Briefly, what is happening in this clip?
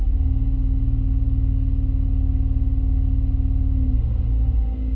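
Hyundai Robex 220-9A LC excavator's diesel engine running under hydraulic load, heard from inside the cab.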